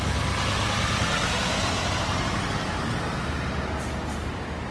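Fire engine's diesel engine running steadily before pulling out of the station bay, with a broad hiss over it that eases slightly. Two faint high clicks come about four seconds in.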